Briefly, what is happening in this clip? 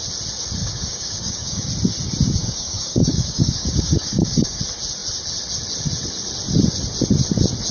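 Steady high buzzing of an insect chorus in the dry bush.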